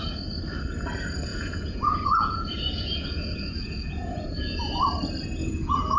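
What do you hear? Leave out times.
Birds calling: short clear calls repeated in twos and threes, with fainter higher chirps between them, over a steady high hiss.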